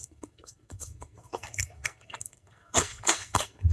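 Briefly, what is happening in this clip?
Close-miked eating: a person chewing and biting food, with many quick crisp crunches at an irregular pace and a few heavier low thuds along the way.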